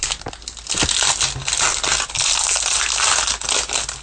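Foil wrapper of a Yu-Gi-Oh! booster pack crinkling as it is pulled open by hand to get at the cards, a dense run of irregular crackles.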